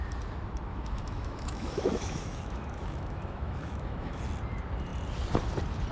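Steady low rumble of wind on the microphone, with faint scattered ticks and two brief, faint voice-like sounds about one and a half and five seconds in.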